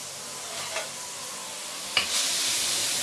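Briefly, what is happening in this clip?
Chopped shallots and garlic sizzling in oil in a stainless steel wok.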